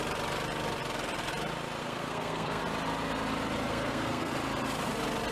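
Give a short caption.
Toro Snowmaster 724 QXE snowblower running under load as it cuts through deep, heavy, refrozen snow and throws it out of the chute.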